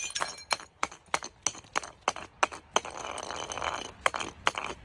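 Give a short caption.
Glass bottles clinking, cracking and breaking in a long series of sharp impacts and crunches.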